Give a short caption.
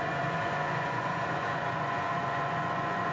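A bus's engine and drivetrain running, heard from inside the passenger cabin: a steady hum with a whine that slowly rises in pitch.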